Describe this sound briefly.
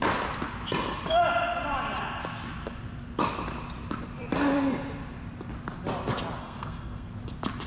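A tennis rally on an indoor hard court.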